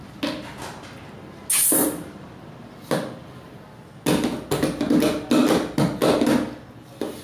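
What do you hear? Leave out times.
A toddler's hands slapping a plastic bowl.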